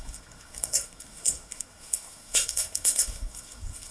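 A clear plastic bag crinkling and rustling as hands pull it off a paperback book. There are two sharp clicks about a second in, then a cluster of crinkles past the middle.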